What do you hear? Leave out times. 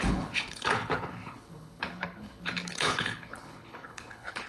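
Large plastic Connect Four discs clicking and clacking, handled against each other on a stone countertop and dropped into the game frame's slots. The clicks come in an irregular run.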